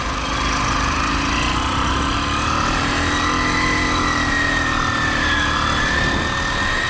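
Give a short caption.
A 49cc motorized bicycle engine running while the bike rides along.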